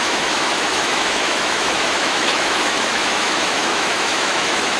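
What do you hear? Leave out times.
Heavy rain pouring down steadily on leaves and river water, an even, unbroken hiss.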